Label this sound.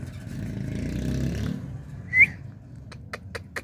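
parakeet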